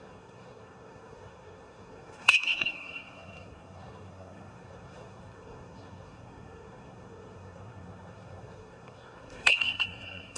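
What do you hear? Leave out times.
Metal baseball bat hitting balls.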